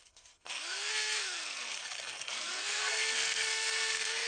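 Electric jigsaw sawing through PVC pipe. The motor starts about half a second in and its whine rises, then drops off around two seconds in, then climbs again and holds steady while the blade cuts.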